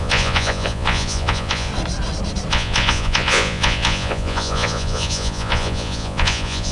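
Chalk writing on a chalkboard: an irregular run of sharp taps as the chalk strikes the board, with short scratchy strokes between them.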